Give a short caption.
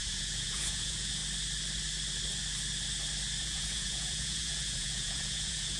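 Steady, unbroken high-pitched drone of insects, with a steady low hum beneath it and a couple of faint clicks.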